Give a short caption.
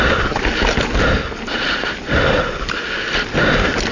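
Downhill mountain bike descending a rough trail: tyres running over dirt and rocks, and the carbon frame and chain rattling and knocking, in irregular surges.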